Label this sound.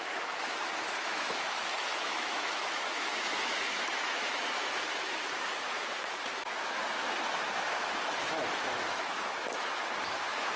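river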